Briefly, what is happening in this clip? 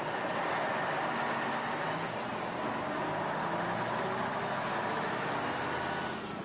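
Tanker semi-truck driving on a dusty gravel road: the diesel engine runs under load with steady road and tyre noise.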